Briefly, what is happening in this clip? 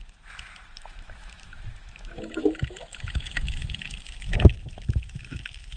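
Underwater water noise heard through a diver's camera housing: water gurgling and sloshing.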